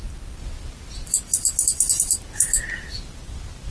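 Computer mouse scroll wheel ticking through about a dozen notches in quick succession, starting a little over a second in, as a document is scrolled down. The clicks are faint.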